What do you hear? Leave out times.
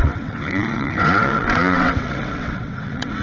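Dirt bike engine revving up and dropping back again and again as the rider accelerates and shifts along a motocross track, heard through a helmet-mounted camera.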